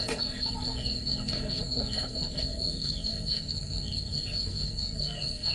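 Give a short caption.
An insect trills steadily in fast, even, high-pitched pulses.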